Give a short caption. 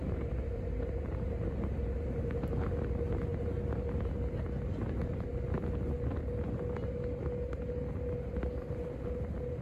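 A 1990s Sydney bus heard from inside its cabin while travelling at speed.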